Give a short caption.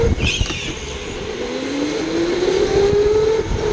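Electric go-kart motor whining from on board, its pitch rising as the kart accelerates and dipping as it slows for corners, over a heavy low rumble.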